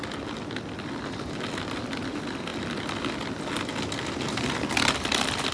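Passenger train running: a steady low rumble with scattered clicks and rattles, and a brief louder hiss about four and a half seconds in.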